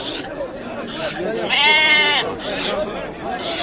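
A sheep bleating once, a single quavering call of under a second about two seconds in, over the murmur of men talking.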